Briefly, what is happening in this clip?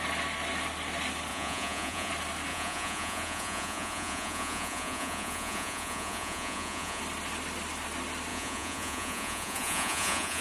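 Deutz D4006 tractor's air-cooled three-cylinder diesel running steadily under load, driving a PTO flail mulcher with shovel flails that spins through brush and undergrowth.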